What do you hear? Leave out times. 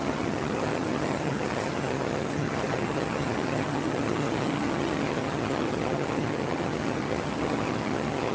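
Fast river water rushing over rapids and rocks, a loud steady rush.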